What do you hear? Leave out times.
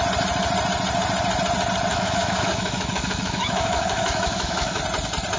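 Hand tractor's single-cylinder diesel engine running steadily under load in a rapid chugging rhythm as it drives cage wheels through flooded paddy mud.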